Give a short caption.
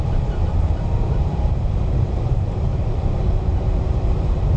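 Airbus A321 taxiing, heard from inside the passenger cabin: a steady low rumble of its engines and its wheels rolling on the taxiway concrete.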